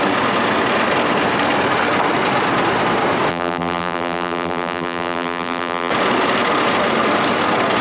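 Corn cutter running: a loud, steady mechanical din from the machine that trims kernels off the cobs with a circular knife.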